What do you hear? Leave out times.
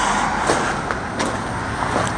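Steady hiss of road traffic passing at a distance, with a few soft footsteps.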